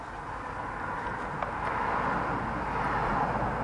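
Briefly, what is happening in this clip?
A passing vehicle.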